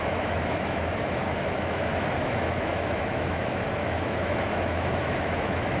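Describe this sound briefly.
Steady, loud cabin noise of a tanker aircraft in flight, heard inside the rear boom operator's station: jet engine drone mixed with rushing airflow.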